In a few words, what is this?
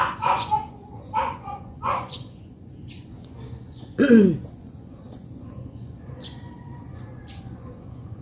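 bird and dog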